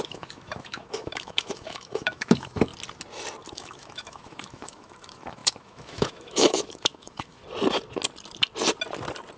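Close-miked eating sounds: wet chewing, lip smacks and clicks as meat is sucked off braised fish bones, with a few longer, louder sucking sounds in the second half.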